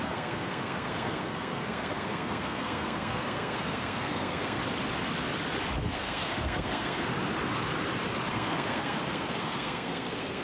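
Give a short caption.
River rapids rushing steadily over rocks and boulders.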